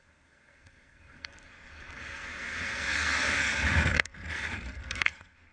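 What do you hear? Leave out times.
Wind rushing over a body-worn camera's microphone during a rope jump's free fall and swing.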